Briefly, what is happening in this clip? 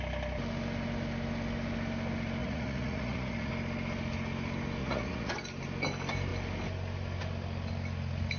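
Kubota BX23S tractor's small three-cylinder diesel running steadily.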